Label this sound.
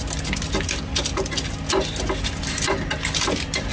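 candy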